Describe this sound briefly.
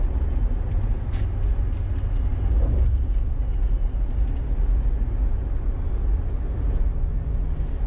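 Car cruising on a highway at about 50 mph, heard from inside the cabin: a steady low rumble of road and engine noise, with a few faint ticks.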